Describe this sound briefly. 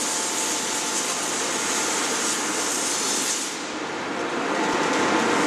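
A 16-ton hydraulic closed-die forging hammer striking a red-hot billet in the dies.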